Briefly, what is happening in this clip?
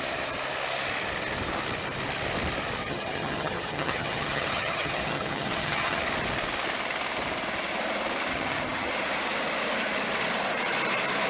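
Firefighting helicopter coming down and hovering low over water to fill its slung bucket: rotor noise with a high steady whine.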